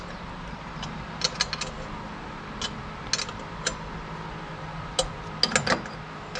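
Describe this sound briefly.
Irregular metallic clicks and clinks of a small hand wrench working a nut and bolt on a throttle-lever bracket.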